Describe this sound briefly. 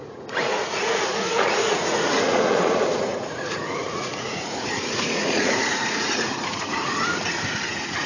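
Traxxas X-Maxx RC monster truck on a 6S battery driving and jumping: its electric motor whines up and down as it speeds up and slows.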